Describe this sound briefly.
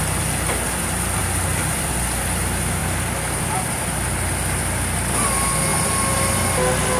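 Steady low drone of a fishing boat's deck machinery.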